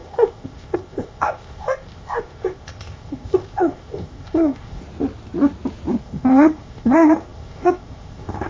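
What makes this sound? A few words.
puppy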